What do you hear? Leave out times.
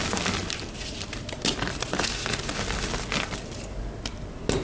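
Block of dyed gym chalk being crushed and crumbled, a steady dry crunching with many sharp crackles and snaps scattered through it.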